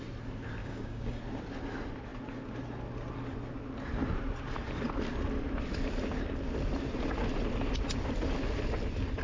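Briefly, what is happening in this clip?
Mountain bike riding down a dirt trail: steady rolling noise of knobby tyres on loose dirt, with frequent sharp clicks and rattles from the bike over bumps.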